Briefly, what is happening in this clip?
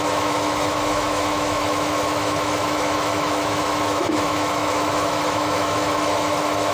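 Milling machine spindle running steadily on its inverter-driven three-phase motor and belt drive: an even mechanical hum with a steady tone, smooth and without shaking.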